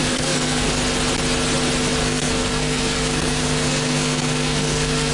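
Steady hiss with an even low hum under it, unchanging throughout: the background noise of an old film soundtrack.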